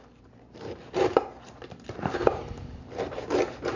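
Chef's knife cutting the crust off a loaf of Italian bread on a wooden cutting board: a series of irregular cutting strokes, with the blade knocking on the board.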